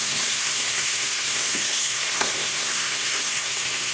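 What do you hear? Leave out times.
A whole marinated chicken frying in hot oil in a frying pan, sizzling steadily.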